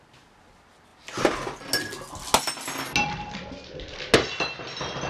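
Something glass breaking: a crash about a second in, then sharp clinks and rattles of pieces over the next few seconds.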